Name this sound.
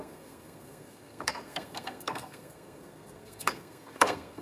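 suspension parts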